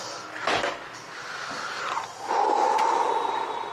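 A sharp knock about a second in, then rustling and breathy exhaling as a heavy RC monster truck is lifted out of its cardboard box and set down.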